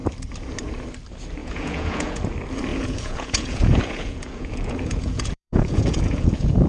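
Mountain bike ridden fast over a dirt trail: wind rushing over the bike-mounted camera's microphone, with tyres on the dirt and the bike rattling and clattering over bumps. The sound drops out for a moment about five and a half seconds in.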